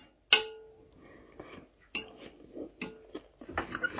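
Metal fork clinking and scraping against a plate while cutting an omelette: sharp clinks about half a second, two and three seconds in, the first and last with a short ring, then a run of small taps near the end.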